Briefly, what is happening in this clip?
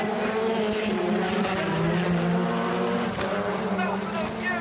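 Rallycross race cars running on the circuit, their engines repeatedly revving up and dropping back as they accelerate and brake through the corners.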